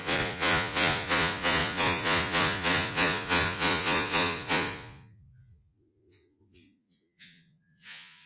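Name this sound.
hammer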